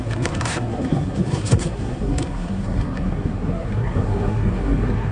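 A car running and being driven: a steady low engine and road rumble, with a few light clicks and one sharp knock about one and a half seconds in.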